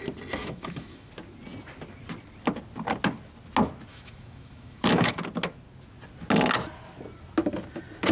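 Clicks and knocks of a van's plastic engine air-filter housing being handled as a new round filter is seated and the housing cover is fitted back on, with two loud clunks a little before five seconds in and just after seven.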